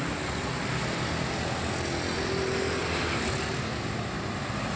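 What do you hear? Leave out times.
Busy road traffic, with bus, truck and motorcycle engines running as vehicles pass.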